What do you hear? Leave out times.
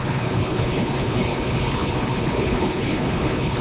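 Garbage truck idling with a steady, unchanging hum.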